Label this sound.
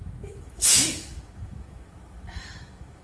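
sneeze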